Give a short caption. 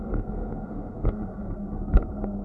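Bicycle rolling over a concrete sidewalk: steady tyre rumble and wind noise, broken by frequent short knocks and rattles as the bike crosses the sidewalk's joints and bumps.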